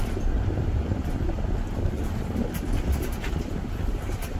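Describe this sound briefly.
Car on the move: a steady low rumble of road and engine noise, with a few light knocks scattered through it.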